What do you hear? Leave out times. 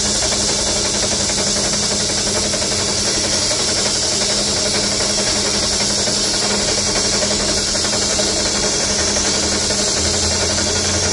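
Sandpaper held against the copper commutator of a starter armature spinning in a drill press.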